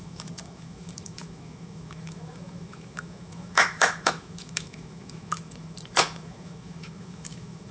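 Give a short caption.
Hands slapping together sharply while signing.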